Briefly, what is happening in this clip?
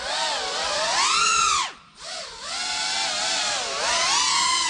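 GEPRC FPV quadcopter's electric motors.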